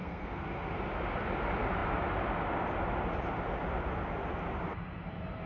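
Jet engine noise from an Emirates Airbus A380 on the ground, a rushing sound that swells to its loudest one and a half to two and a half seconds in. It cuts off abruptly about four and a half seconds in, leaving a quieter, lower rumble.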